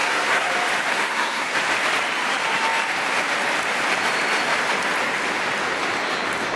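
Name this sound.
crowd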